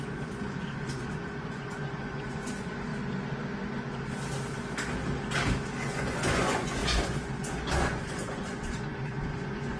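Steady hum of aquarium equipment, with a few rustling handling noises and one sharp knock about eight seconds in.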